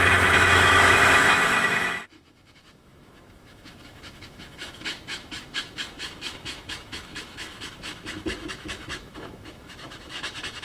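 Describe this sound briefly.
Small bandsaw running and cutting a knife blank out of 80CrV2 carbon steel.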